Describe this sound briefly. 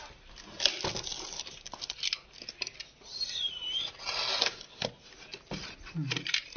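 Utility knife blade slicing and scraping through plastic packing tape on a cardboard parcel, with tape ripping and cardboard flaps being scraped and pulled open in irregular clicks and rasps.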